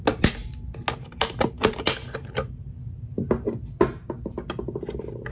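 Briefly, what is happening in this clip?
Irregular clicks and taps of hard plastic as a small screwdriver works the battery-cover screw of a plastic toy appliance.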